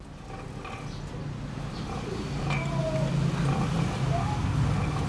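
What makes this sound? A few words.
pulley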